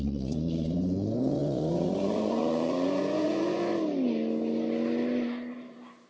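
Car engine revving up, its pitch climbing steadily for a few seconds, then dropping back sharply about three and a half seconds in and holding at a steady pitch before fading out around five and a half seconds in.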